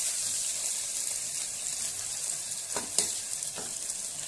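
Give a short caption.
Pieces of mutton sizzling in hot oil with fried onions in a pressure cooker pot, stirred with a wooden spoon.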